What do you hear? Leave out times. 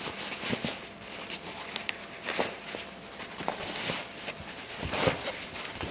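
Fabric drawstring tote bag rustling and scuffing as it is turned over and handled, in a series of irregular soft rustles.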